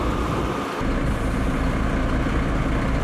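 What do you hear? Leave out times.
Fire engines running at a standstill: a steady engine drone with a few steady tones above it. The character of the drone changes abruptly several times.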